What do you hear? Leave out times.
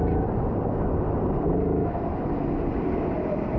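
Go-kart engine running hard under the driver.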